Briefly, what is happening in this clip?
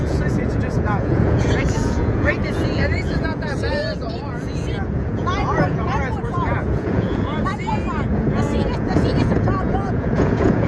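An R1 subway car built in 1932 runs through a tunnel with a loud, steady low rumble of wheels on rail and traction motors. Voices chatter and call out over it throughout.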